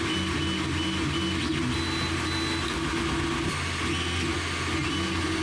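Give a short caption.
Creality Ender 3 Pro 3D printer printing: its stepper motors whine in short, level tones that switch on and off and change pitch as the print head moves, over a steady low hum.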